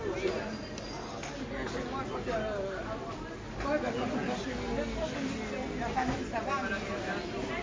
Maintenon, France - Market day
The market day in the small city of Maintenon. There's not a big activity, but it stays user-friendly.